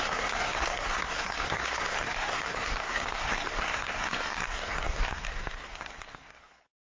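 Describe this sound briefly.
Audience applauding at the close of a string ensemble's performance, many hands clapping at once.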